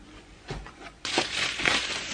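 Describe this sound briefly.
A shrink-wrapped MacBook Pro box being handled on a table.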